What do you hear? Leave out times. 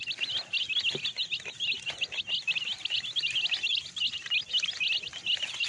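A flock of baby chickens peeping continuously, many high chirps overlapping.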